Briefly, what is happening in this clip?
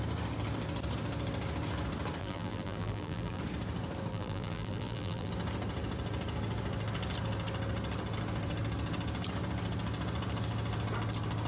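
A steady low motor hum, with small squishes and clicks of rice and curry being mixed by hand and eaten.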